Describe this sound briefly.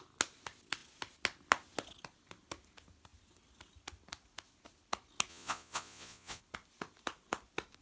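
A hand patting a calico cat's rump over and over.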